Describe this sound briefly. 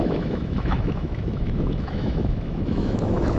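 Wind blowing across the microphone.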